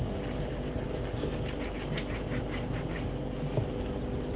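Hands rolling soft dumpling dough between the palms, a run of quick faint rubbing strokes, then a soft knock as a dumpling is dropped into the pot of soup, over a steady low hum.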